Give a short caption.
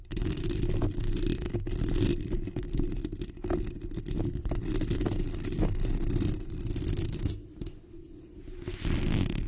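Long acrylic nails scratching and tapping on a bare microphone's metal mesh grille, close up: a dense run of scrapes and sharp taps over a deep handling rumble.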